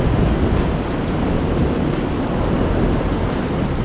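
Sea surf washing on a rocky shore, with wind rumbling on the microphone: a steady, loud noise.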